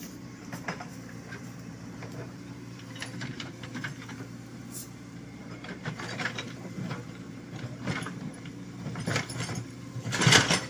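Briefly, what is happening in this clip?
Komatsu PC75UU mini excavator's diesel engine running steadily under load while its bucket scrapes soil and stones, with frequent sharp metallic clanks and knocks.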